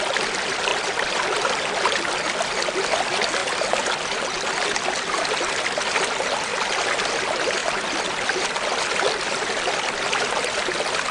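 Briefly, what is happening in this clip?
Steady running water like a stream, an even rushing hiss with little low end and no change throughout; the cover sound of a subliminal audio track.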